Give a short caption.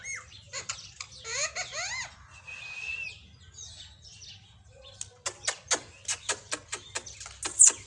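Rose-ringed parakeet giving repeated harsh screeches, with bursts of rapid clicks and a few short gliding, whistle-like calls in between.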